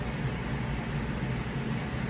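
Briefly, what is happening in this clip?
Steady room noise: a low hum under an even hiss, with no distinct knocks or clicks.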